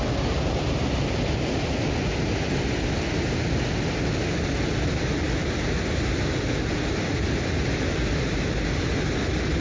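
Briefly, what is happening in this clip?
River water pouring over a stepped weir: a steady, even rush.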